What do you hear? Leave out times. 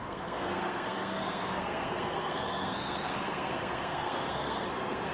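Alstom RegioCitadis tram-train departing and passing close by.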